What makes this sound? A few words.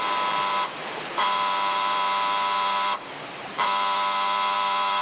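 buzzer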